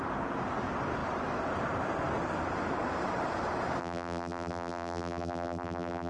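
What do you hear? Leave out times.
Steady road traffic noise from a multi-lane highway.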